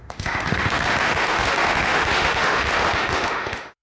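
Audience applause: many people clapping at the close of a talk, starting about half a second in and cutting off suddenly just before the end.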